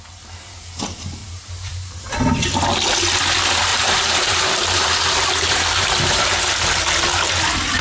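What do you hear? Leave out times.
A few knocks and clicks.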